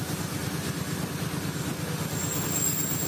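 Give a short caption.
Diesel locomotive engine running loud and steady as a fast-pulsing rumble, heard up close from on board the locomotive, with the train rolling along the track.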